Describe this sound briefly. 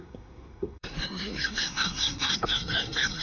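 Two short animal calls, one rising and one falling.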